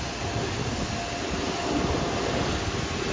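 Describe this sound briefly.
Jet airliner engines running, a steady noise that grows slightly louder over the stretch.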